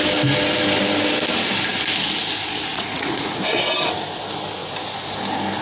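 Chopped onion sizzling as it fries in oil in a pan, stirred with a silicone spatula that clicks and scrapes against the pan now and then; a brief louder rasp a little past halfway.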